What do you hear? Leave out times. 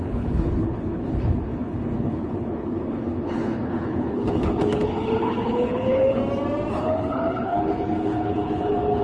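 Mitsubishi GTO-VVVF inverter and traction motors of a Yokohama subway 3000A car pulling away, heard from inside the car. Low running rumble.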